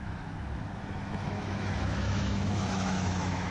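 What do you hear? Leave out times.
Road traffic: a car passing.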